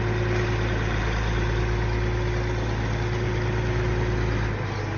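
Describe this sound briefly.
Farm tractor engine running steadily, heard from the driver's seat while the tractor is driven.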